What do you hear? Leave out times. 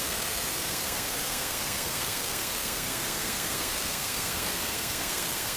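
Steady, loud hiss of white-noise static, strongest in the high end, with no rhythm or change.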